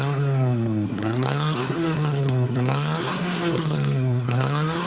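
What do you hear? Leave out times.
A 1996 Subaru Impreza's flat-four boxer engine heard through an aftermarket exhaust and muffler, revved over and over.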